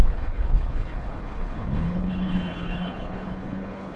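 Lamborghini Urus twin-turbo V8 running as the SUV pulls slowly away in traffic. The exhaust is low and loudest in the first second, then its note rises about halfway through and holds steady.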